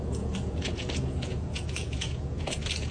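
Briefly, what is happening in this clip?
African pied crow pecking and tearing at a green corn husk with its beak, making irregular crisp clicks and short rips, over a steady low hum.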